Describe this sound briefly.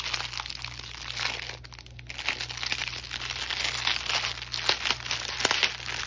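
Clear plastic packaging around a diamond painting kit's bagged drills crinkling as it is handled.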